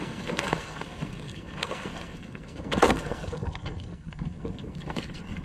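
A hooked fish splashing and thrashing against the side of a small fishing boat as it is hauled aboard, with a loud thump about three seconds in as it comes over the gunwale into the hold.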